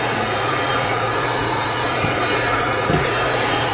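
Heat gun running steadily: an even hiss of blown air over a low motor hum.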